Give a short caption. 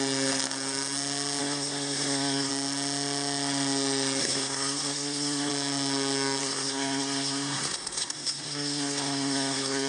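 Stel Max 403S pulse MIG welder arc laying a continuous bead on aluminum pipe with 1.2 mm ALSi5 wire under straight argon: a steady, loud buzz that wavers slightly in pitch.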